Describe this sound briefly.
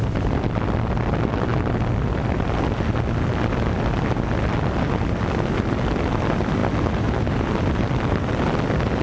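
An FPV drone's electric motors and propellers running steadily, heard through its onboard camera as a loud hum mixed with wind buffeting the microphone.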